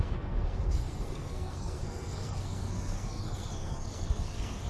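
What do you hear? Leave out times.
Aerosol spray paint can hissing in repeated bursts as paint is sprayed onto the steel side of a freight car, stopping and starting again several times, over a steady low rumble.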